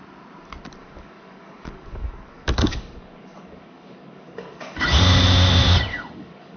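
Small FPV quadcopter crashing, a sharp clatter about three seconds in. A couple of seconds later, while it lies still, its brushless motors spin up with a loud whir for about a second, then cut off with a falling whine.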